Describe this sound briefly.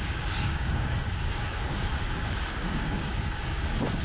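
Wind rushing over the microphone while riding a fixed-gear bicycle, with a faint steady whine underneath.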